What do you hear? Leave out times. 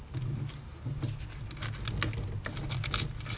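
Brittle plastic loom on a Jeep wiring harness crackling and rustling as it is broken and peeled away by hand: irregular crinkling and snapping over a low rumble that drops out a few times. The plastic has gone brittle from engine heat and is crumbling.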